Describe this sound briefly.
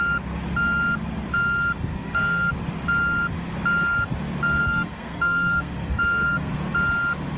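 An SUV's reverse-gear warning beeping steadily and evenly, over the engine running at low revs as the SUV, stuck in soft sand, is eased backwards in reverse with gentle throttle.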